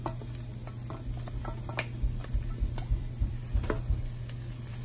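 Sweet pepper, onion, celery and cilantro sizzling as they sauté in margarine in a frying pan. A wooden spoon stirs them, knocking and scraping against the pan now and then, with a few sharper knocks.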